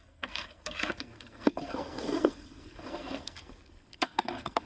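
A flat metal spatula stirring and scraping thick mutton curry in a large metal pot: wet squelching scrapes with sharp clinks where the spatula knocks the pot's side.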